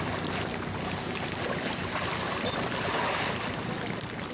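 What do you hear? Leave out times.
Steady low hum of an idling boat engine, with wind and lapping water and scattered sharp little clicks.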